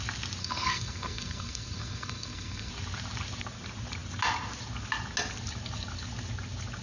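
Mustard seeds, shallots and curry leaves sizzling steadily in hot oil in a frying pan as they are stirred, with a few sharp clicks about halfway through.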